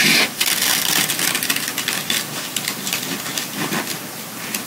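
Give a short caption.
Small pointed scissors snipping through thin paper in short, irregular cuts, each a crisp click, with brief soft shearing and rustling of the sheet in between. Quiet overall.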